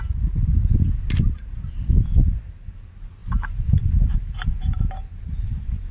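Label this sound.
camp stove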